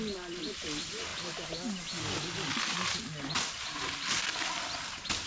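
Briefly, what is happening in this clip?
An Asian elephant feeding on cut grass stalks.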